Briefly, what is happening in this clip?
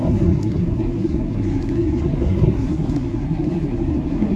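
Semi truck's diesel engine droning steadily at highway cruising speed, heard from inside the cab, with a constant low rumble of road noise underneath.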